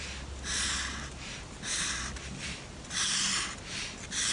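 Black Sharpie marker drawn across paper in four short, faint scratchy strokes, about one a second, as stripes are inked in.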